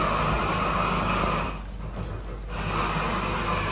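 A steady hiss with no distinct knocks or tones, which dips away for about a second in the middle.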